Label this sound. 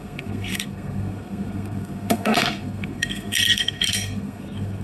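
lock parts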